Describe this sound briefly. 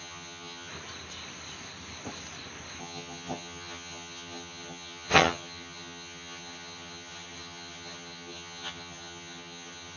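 Insects chirping in a steady, evenly pulsing high trill over a low hiss, with a few light knocks and taps.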